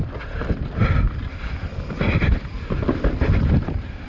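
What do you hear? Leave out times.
Wind buffeting an action camera's microphone over the rumble and rattle of a YT Jeffsy mountain bike rolling fast down a dirt singletrack, rising and falling in uneven surges.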